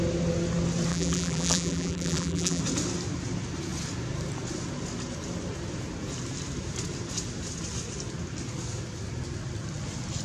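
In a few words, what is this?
vehicle engine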